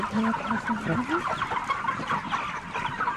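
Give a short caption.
A large flock of broiler chickens calling continuously, with many short overlapping clucks and peeps. A steady faint tone runs underneath.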